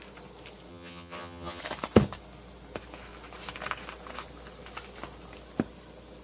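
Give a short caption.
Crinkles and clicks of the plastic-wrapped sausage tray being handled.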